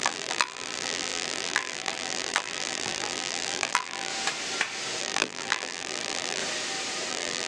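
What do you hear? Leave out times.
Workshop noise.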